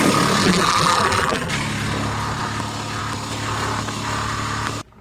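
Mitsubishi Montero's 3.5-litre V6 engine running with a loud noise from the lower front of the engine, which the mechanic traces to a slack timing belt whose tensioner has lost its pressure and strikes the metal below. It drops a little about one and a half seconds in and cuts off suddenly near the end.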